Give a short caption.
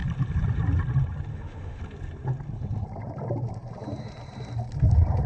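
Underwater sound picked up by a submerged camera: a steady low rumble of water.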